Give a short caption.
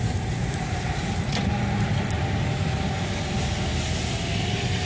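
Inside a car's cabin as it creeps forward at low speed: a steady low engine and road hum.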